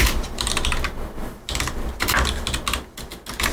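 Typing on a computer keyboard: a quick, irregular run of key clicks.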